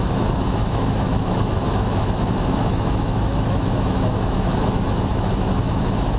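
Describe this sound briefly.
Cessna single-engine plane in cruise, heard inside the cockpit: the piston engine and propeller drone at a constant pitch, over a steady rush of air.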